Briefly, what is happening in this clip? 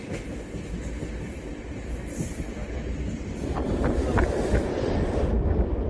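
Passenger train running along the track, heard from an open window inside the coach.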